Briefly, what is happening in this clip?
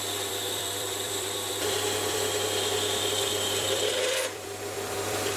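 Sieg C3 mini metal lathe running steadily while a carbide insert takes roughing cuts on 12L14 steel.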